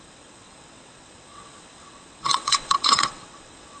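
A quick run of sharp clicks and crunches, about five or six in under a second, a little past the middle; otherwise quiet.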